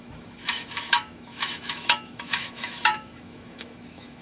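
Briggs & Stratton lawnmower recoil starter, freshly rewound, being tested by pulling the cord and letting it retract: a string of about ten sharp metallic clicks and clinks at an uneven pace. The cord retracts fairly strong, a sign the rewind spring tension is restored.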